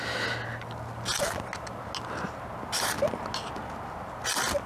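A ferrocerium rod (fire steel) scraped with a striker three times, about a second and a half apart, each stroke a short hard scrape, with small clicks between strokes. The sparks are not yet lighting the fatwood shavings.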